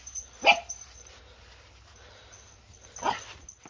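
Staffordshire bull terrier puppy barking twice, short barks about two and a half seconds apart, the first louder.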